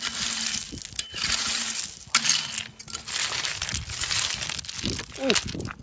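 A small hand fork scraping and raking through loose gravel and broken rock, with stones crunching and clinking in a run of uneven strokes. Near the end a short vocal 'ooh' is heard.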